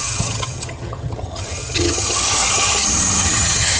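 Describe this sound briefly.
Motorized equine dental float with a spinning cutting disc, grinding down a horse's incisors.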